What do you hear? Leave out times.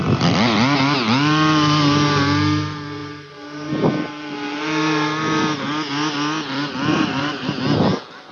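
Motorized lawn edger running while its blade cuts the grass edge along a concrete driveway.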